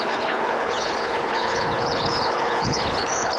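Birds chirping and singing in quick, repeated calls, over the faint steady hum of a diesel train fading into the distance. There is a brief low rumble about two and a half seconds in.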